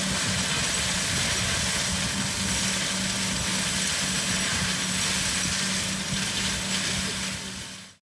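Tractor-mounted Seppi WBS flail mulcher running steadily: an even machine roar with a steady hum, cutting off abruptly about seven and a half seconds in.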